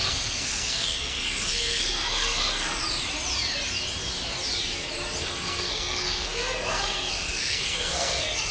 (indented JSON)
{
  "title": "Plaza de Cavana, Nerja - a flock of squeaking birds",
  "date": "2007-12-04 19:21:00",
  "description": "a flock of squeaking birds",
  "latitude": "36.75",
  "longitude": "-3.88",
  "altitude": "27",
  "timezone": "Europe/Madrid"
}